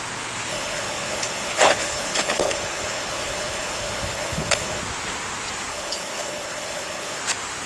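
A few sharp smacks of a softball into a leather glove, the loudest about two and a half seconds in and another about two seconds later, over a steady outdoor hiss.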